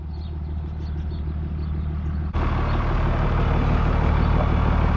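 Home-built mini Western Star truck's diesel engine idling steadily, suddenly louder about halfway through.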